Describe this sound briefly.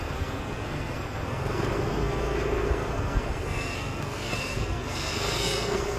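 Yamaha scooter being ridden slowly through town, its small engine running under heavy wind rumble on the rider's microphone, with passing traffic.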